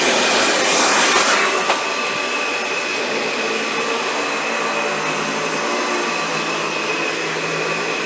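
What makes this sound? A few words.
vacuum cleaner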